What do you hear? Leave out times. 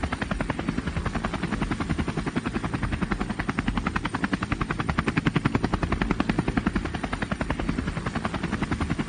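DJI Phantom 2 quadcopter's propellers and motors, heard close from the on-board GoPro, making a steady, fast-pulsing buzz as the drone descends slowly in failsafe auto-landing.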